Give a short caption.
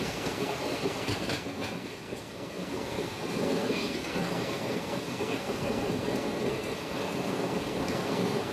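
Passenger train running at speed, heard from inside a coach by the window: a steady noise of wheels on the track with an occasional faint clack.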